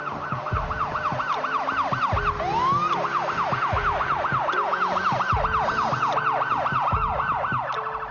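Police siren in a fast yelp, its pitch rising and falling about four times a second, with one slower upward sweep a third of the way in; it cuts off near the end. Low, regular thumps sound beneath it.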